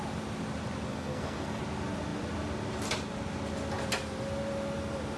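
Heavy diesel construction machinery running steadily with an even drone, interrupted by two sharp clicks about three and four seconds in.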